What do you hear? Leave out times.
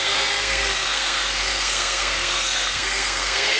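A power tool running steadily with a hum.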